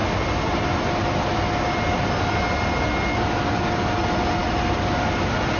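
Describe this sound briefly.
Running machinery in a chemical tanker's engine room: a steady, loud mechanical din with a constant whine on top.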